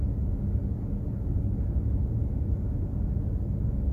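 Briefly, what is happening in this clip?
Steady low rumble and drone of a container ship's engine and machinery while underway, with a constant hum running through it.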